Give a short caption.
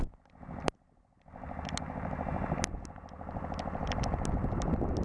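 Heavy-haulage truck's diesel engine running steadily as it hauls a low-loader past, a low even drone.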